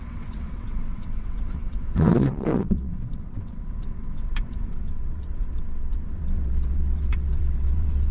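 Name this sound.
windshield wiper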